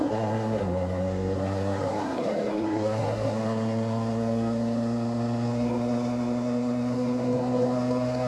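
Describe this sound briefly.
Nissan GT-R R35's twin-turbo 3.8-litre V6 running on an all-wheel-drive chassis dyno: a few short revs, a steady hold.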